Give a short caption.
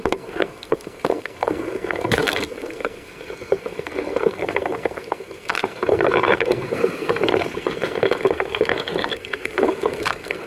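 Muffled, irregular splashing and bubbling of snorkellers swimming, picked up by a camera held underwater, with scattered sharp knocks and clicks.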